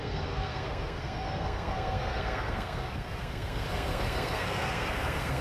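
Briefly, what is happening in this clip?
Twin jet engines of an Airbus A330 airliner running as it taxis: a steady, loud jet rumble with a faint engine whine over it.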